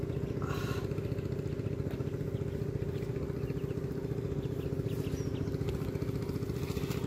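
A small engine running steadily with an even, fast pulse; about three-quarters through it drops sharply to a quieter level.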